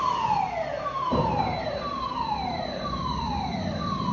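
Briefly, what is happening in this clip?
Mandrill Mayhem launched roller coaster sending its empty test train out of the station.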